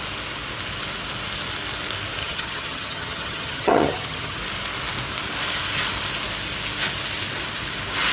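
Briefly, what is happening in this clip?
Shredded cabbage, carrot and egg sizzling in a stainless steel wok, with a spatula stirring and scraping through the food in bursts.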